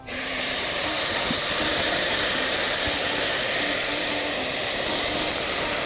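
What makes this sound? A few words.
sizzling broth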